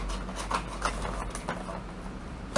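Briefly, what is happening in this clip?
Cardboard packaging and the plastic toy car transporter being handled and worked loose: rustling, scraping and small clicks.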